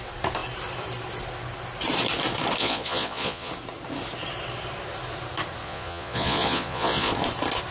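Baking soda being scooped out of its bag with a plastic measuring cup: crinkling of the bag and scraping of the powder in two spells, about two and a half seconds in and again near the end, with a single sharp click in between.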